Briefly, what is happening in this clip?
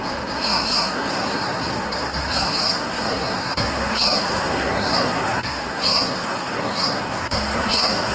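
A bird chirping.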